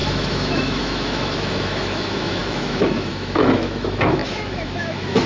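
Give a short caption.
Four-wheel drive and caravan engine running steadily at low speed.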